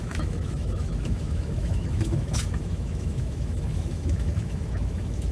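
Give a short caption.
Steady low rumble of wind and water around a small fishing boat at sea.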